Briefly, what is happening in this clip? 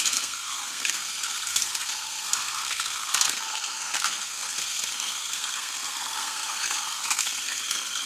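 Two Crush Gear toy battle cars, Arkcavalier and Garuda Phoenix, running: their small electric motors and gearboxes whir with a steady high buzz. Frequent sharp clicks and knocks come through it as the plastic cars clash against each other and the arena wall.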